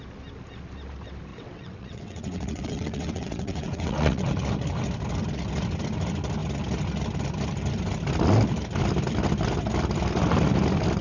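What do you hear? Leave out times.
High-performance powerboat engines running as boats pass at speed, with the rush of the hulls through the water.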